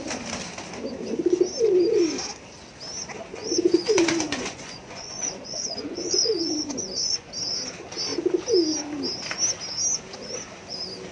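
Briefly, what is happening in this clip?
Domestic pigeon squabs begging while an adult pigeon feeds them beak to beak: thin, high squeaking through much of the time, with a few short bouts of wing fluttering.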